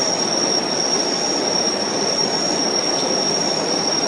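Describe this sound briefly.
Night insects, crickets, singing.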